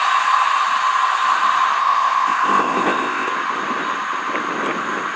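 Freight train of empty flat wagons running away down the line: a steady rushing rail noise with a ringing tone that fades out about halfway through. A thin high whine sets in about two and a half seconds in.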